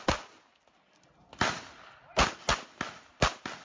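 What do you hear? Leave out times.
Limited-division semi-automatic pistol firing dozens of sharp shots, mostly in quick pairs, with short pauses between strings.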